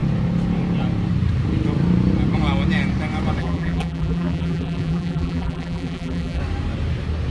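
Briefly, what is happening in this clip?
A steady low rumble under indistinct background voices, with a few sharp clicks of plastic chess pieces being set down and chess-clock buttons being pressed.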